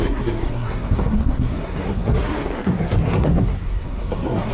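Wind buffeting the microphone over sea and boat noise, with a few short knocks.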